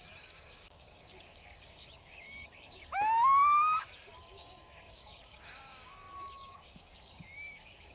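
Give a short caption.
Little owl (Athene noctua) calling.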